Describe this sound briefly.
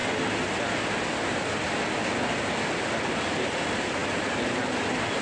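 Heavy rain falling hard and steadily on corrugated metal rooftops, an even, unbroken hiss.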